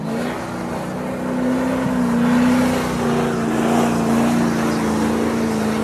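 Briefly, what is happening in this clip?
GMC Sierra Denali HD pickup doing a burnout.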